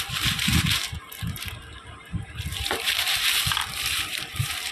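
Thin plastic bag wrapping crinkling and rustling as it is handled on a kite spool, with irregular soft handling thumps.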